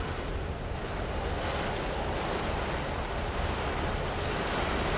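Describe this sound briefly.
Violent storm wind blowing and buffeting the microphone with a heavy low rumble, gusts swelling and easing.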